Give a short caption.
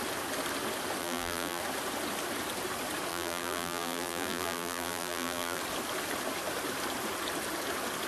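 Mountain stream rushing and splashing steadily over rocks in small cascades.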